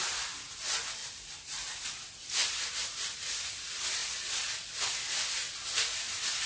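Gloved hands rubbing seasoning into meat: irregular soft rustling swishes of the glove on the meat, one sharper near the middle.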